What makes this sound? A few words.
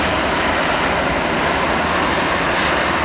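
airliner engine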